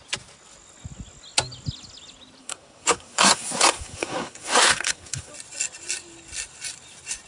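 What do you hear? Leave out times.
A knife chopping green bamboo.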